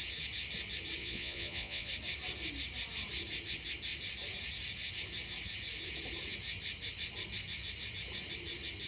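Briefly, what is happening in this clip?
Cicadas singing in chorus: a steady, high, pulsing buzz that keeps up without a break.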